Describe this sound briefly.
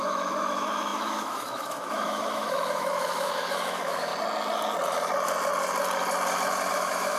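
Radio-controlled model KV-1 tank running: a steady mechanical engine-like drone and whine that shifts pitch a few times as it drives.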